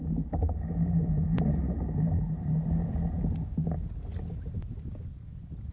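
Low rumbling wind noise on the camera microphone over a kayak on choppy water, with a steady low hum that breaks up through the first half and a few faint clicks.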